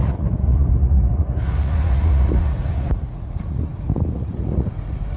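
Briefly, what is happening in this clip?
An SUV engine running steadily at low revs, a low hum under a rushing haze.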